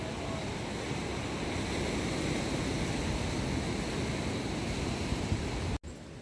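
Sea surf washing in over a rocky shore, a steady rushing noise; it cuts off suddenly near the end.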